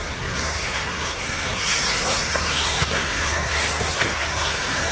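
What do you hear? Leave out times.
Electric 1/10-scale RC off-road buggies racing, their motors whining high and gliding up and down as they speed up and slow down, over a low rumble.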